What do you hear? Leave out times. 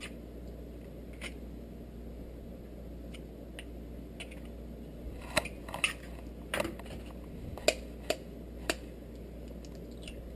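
Sharp taps and clicks of eggshells being cracked with a knife and knocking against a stainless steel mixing bowl while egg yolks are separated, in two short clusters.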